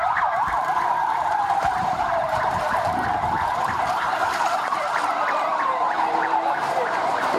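Emergency vehicle siren sounding: a quick yelp at the start, then a slow wail rising and falling in pitch every few seconds. Voices break in near the end.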